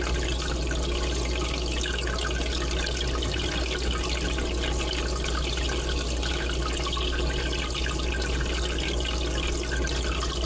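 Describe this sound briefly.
Aquarium water trickling and dripping steadily, with a low steady hum underneath.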